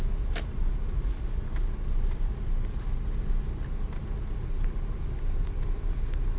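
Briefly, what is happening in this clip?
Car driving slowly along a snowy unpaved road, heard from inside the cabin: a steady low rumble of engine and tyres, with a few sharp clicks.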